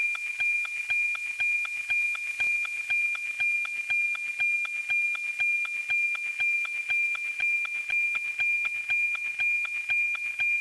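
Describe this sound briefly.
NOAA-19 weather satellite's APT image signal, received by an RTL-SDR and FM-demodulated to audio.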